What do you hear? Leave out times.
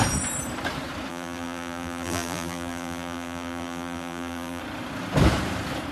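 Mack LR garbage truck with a Heil automated side-loader body working a curbside pickup.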